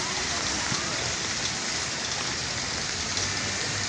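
Rain falling steadily on a flooded street, an even hiss of rain on water and pavement.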